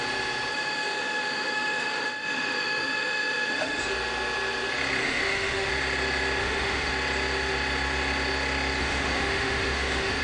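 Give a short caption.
Milling machine running an end mill that is side-cutting 6061-T6 aluminum bar stock: a steady mechanical whine made of several fixed tones.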